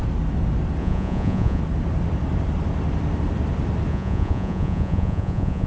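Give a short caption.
Tractor-trailer's diesel engine and road noise while driving, a steady low drone.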